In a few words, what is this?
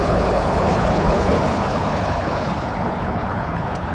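traffic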